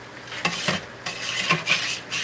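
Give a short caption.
Metal tongs stirring and scraping in a stainless steel pot of broth, with repeated clinks against the pot.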